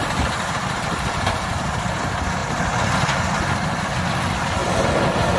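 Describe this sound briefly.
Kubota DC-105X combine harvester's diesel engine and machinery running as it cuts rice, a steady low hum that grows louder as the machine comes close.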